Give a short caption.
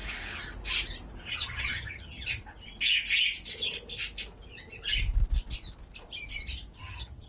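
Small songbirds chirping and calling busily, many short overlapping calls.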